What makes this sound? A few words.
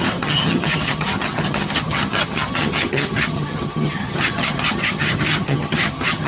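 pastry brush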